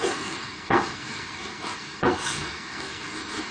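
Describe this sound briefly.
Chalk drawing on a blackboard.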